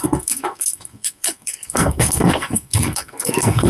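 A pet animal making a few short calls from about two seconds in, over light clicking and rustling of trading cards being handled.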